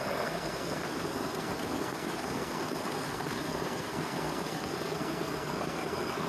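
Steady rush of running water, like a nearby stream or water pouring along the field terraces.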